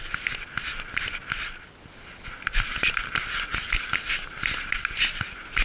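Irregular crackling and sharp clicks of a cat moving through dry grass, twigs and dead leaves, picked up very close by a camera worn on the cat, with a brief lull about two seconds in.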